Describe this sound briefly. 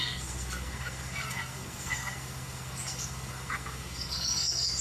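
Background birdsong: many short bird calls and chirps, some gliding in pitch, scattered throughout over a steady low hum.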